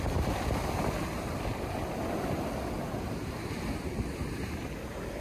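Ocean surf breaking and washing up the sand close by, with wind buffeting the microphone in a low rumble.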